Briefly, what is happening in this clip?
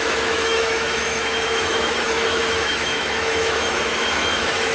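Hoover FloorMate wet hard-floor cleaner running steadily as it scrubs and sucks up water from a laminate floor: a steady motor hum and whine.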